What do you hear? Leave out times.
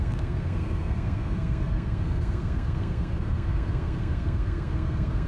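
Steady low rumble of idling vehicle engines.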